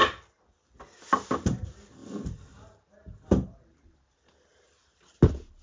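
Household objects being handled and set down on a hard surface: a series of separate knocks and clunks, with a short quiet gap in the middle.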